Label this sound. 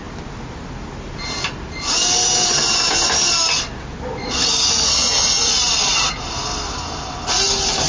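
electric motor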